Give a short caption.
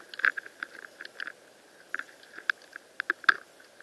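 Shallow seawater recorded underwater through a camera's waterproof housing: a faint steady hiss with irregular sharp clicks and crackles, busier in stretches, a few standing out louder.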